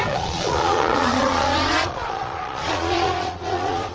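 Drift car's engine revving up and down while its tyres squeal and skid through a slide, the tyre squeal strongest from about half a second to two seconds in.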